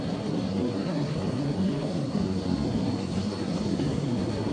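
Aircraft engines running steadily: a low drone with a thin, steady high whine above it.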